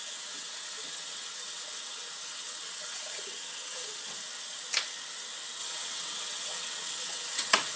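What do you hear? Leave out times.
Hot water tap running steadily into a bathroom sink.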